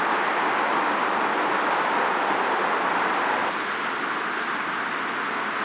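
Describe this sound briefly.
Steady noise of heavy multi-lane road traffic.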